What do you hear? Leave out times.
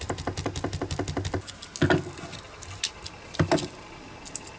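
Small handling noises on a workbench.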